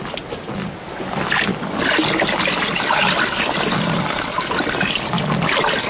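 Water trickling and splashing in uneven spurts.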